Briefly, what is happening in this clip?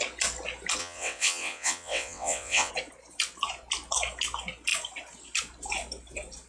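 Close-up chewing of raw yellow Korean melon (chamoe).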